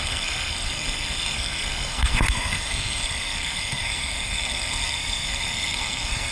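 Steady rush of water pouring over a partly frozen waterfall on the Elbow River, with three sharp knocks close together about two seconds in. The sound fades out near the end.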